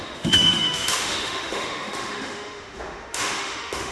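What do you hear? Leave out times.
Badminton rally in a large echoing hall: rackets hitting the shuttlecock in sharp cracks, footfalls, and short high squeaks of trainers on the wooden court floor.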